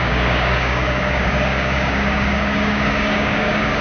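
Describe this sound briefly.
Vehicle engine heard from inside the cab while creeping along in slow traffic, its pitch rising and falling several times as it pulls away and eases off, over steady tyre and road noise.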